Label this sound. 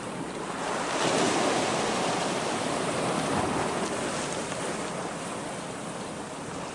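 ocean waves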